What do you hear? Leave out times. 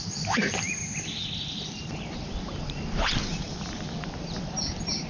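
Songbirds chirping outdoors.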